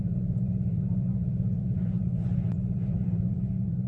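Steady low background hum with a few faint scrapes of a spatula against a metal mixing bowl as cake batter is scraped into a bundt pan.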